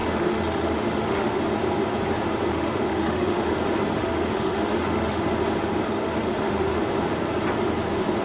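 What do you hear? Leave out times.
Hoover Link X Care HLX C10DRGR condenser tumble dryer running steadily in the last minutes of a Rapid 45 drying cycle: a constant drum-and-fan hum with a few light clicks scattered through it.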